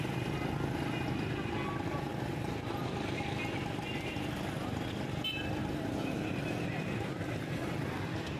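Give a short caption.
Busy street traffic: motorcycle and car engines running close by, rising and falling in pitch now and then, with short horn toots several times over the steady background of crowd voices.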